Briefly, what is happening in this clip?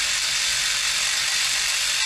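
Dspiae battery-powered reciprocating sander running, its large foot pad sanding inside a plastic model kit part with a steady high whirring buzz.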